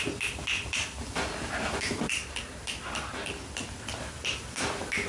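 Fingers snapping in a quick, irregular run of sharp clicks, about three or four a second.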